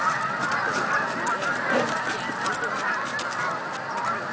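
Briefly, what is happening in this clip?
A flock of geese honking.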